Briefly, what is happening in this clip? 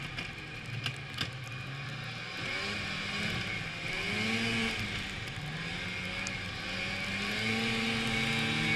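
1993 Polaris Indy 340 snowmobile's two-stroke engine under way.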